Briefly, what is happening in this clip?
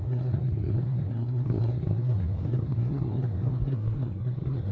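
Steady, loud low rumble with no distinct events and no bird calls.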